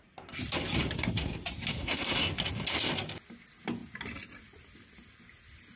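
Scratchy rustling and clicking of steel wire being handled for about three seconds, then a single sharp click as pliers snip the wire.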